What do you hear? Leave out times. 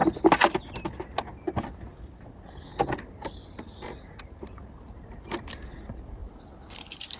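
Hands handling the plastic body of an RC pickup truck: scattered light clicks and taps with short bits of rustling, as a sticker is pressed onto it and the body is pressed down.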